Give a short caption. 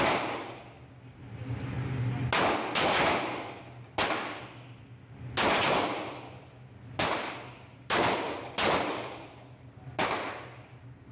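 Semi-automatic pistol fired about fifteen times at an irregular pace, some shots in quick pairs, each loud crack ringing on in the reverberant indoor range.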